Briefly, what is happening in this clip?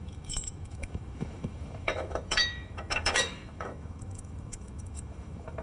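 Small metal clinks and rattles of washers, lock washers and nuts being handled and threaded by hand onto bolts through a steel bumper bracket.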